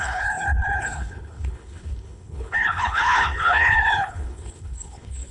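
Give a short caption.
Roosters crowing, one long crow after another.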